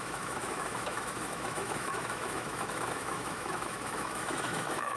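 Air-mix bingo ball blower running steadily, its balls rattling and clicking as they tumble in the air stream.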